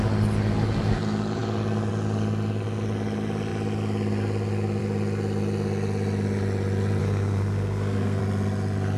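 Massey Ferguson farm tractor's diesel engine running steadily under heavy load as it pulls a weight-transfer sled down the pulling track.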